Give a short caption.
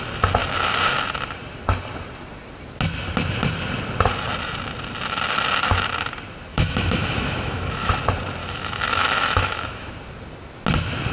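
Aerial fireworks shells bursting at a display.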